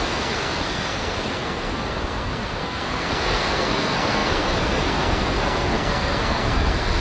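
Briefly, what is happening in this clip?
Steady surf of small waves breaking and washing up a sandy beach.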